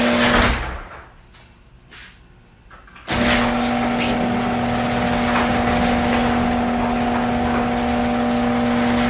The garage door being open and close.
close, Garage, door, open